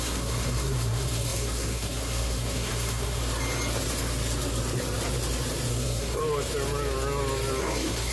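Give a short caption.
Tyco 440-X2 HO slot cars running on the track, their small electric motors whirring over a low steady hum.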